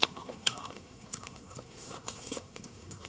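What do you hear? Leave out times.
A person eating chicken curry and rice by hand close to the microphone: chewing and biting, with many short, sharp crunches and clicks.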